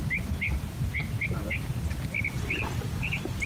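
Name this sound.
bird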